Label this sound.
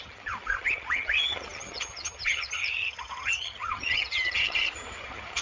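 waterfall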